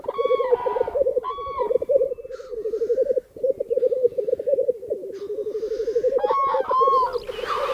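Male black grouse at a lek rookooing: a continuous, rapidly bubbling cooing that runs on without a break. Short, higher call notes cut in over it three times.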